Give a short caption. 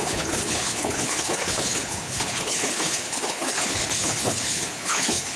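Industrial twin-shaft metal shredder.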